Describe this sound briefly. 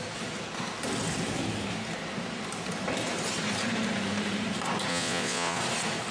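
A blade cutting into the white panel wall of a large cube, heard as a few separate scraping strokes.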